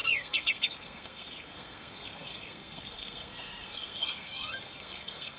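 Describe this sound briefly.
A chorus of many wild birds chirping and twittering without a break.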